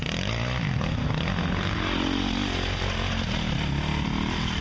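Trail bike engines revving up and down under load as the bikes climb a steep, rutted dirt track.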